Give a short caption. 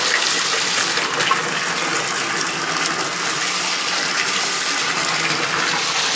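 Bathtub spout running steadily, its stream pouring and splashing into a partly filled tub and over a small child's hands.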